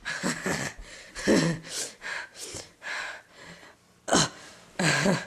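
Young voices making short wordless vocal sounds: gasps, grunts and breathy exclamations in about five bursts, some with a cry that slides up and down in pitch.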